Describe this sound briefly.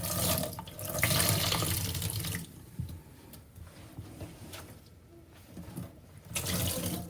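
Soaked foam sponges squeezed and wrung by hand in a stainless steel sink, liquid squelching and splashing out in irregular bursts.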